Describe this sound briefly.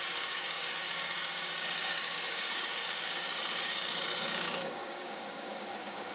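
Wood lathe spinning a bowl blank while a turning gouge cuts the outside: a steady hum under a loud, even hiss of wood being cut.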